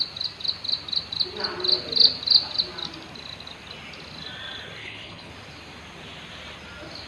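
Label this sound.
cricket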